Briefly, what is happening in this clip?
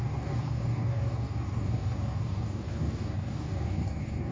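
Diesel-hauled passenger train passing at close range.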